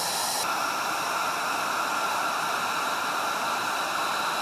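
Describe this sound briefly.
Lockheed Martin F-22 Raptor's twin Pratt & Whitney F119 turbofans in flight: a loud, steady jet rush with high whining tones.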